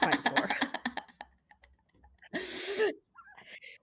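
A woman laughing in quick, breathy pulses for about a second, then after a short pause a single short, breathy burst.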